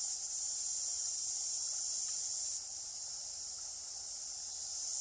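Insects shrilling: a steady high-pitched hiss that drops in level about three seconds in.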